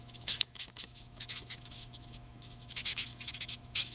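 Pen scratching on a spiral notebook page close to the microphone, in quick irregular strokes, with a dense run of strokes near the end.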